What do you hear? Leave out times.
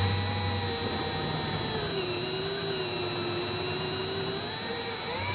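Drill running a combination countersink bit into a 3/4-inch melamine-faced particleboard panel, cutting the pilot hole and countersink in one pass.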